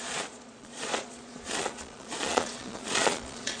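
Dull two-handled fleshing blade drawn down a salted whitetail deer hide over a wooden fleshing beam, making a series of short scraping strokes, nearly two a second. The blade is stripping the membrane off the flesh side of the hide so the pickle solution can penetrate.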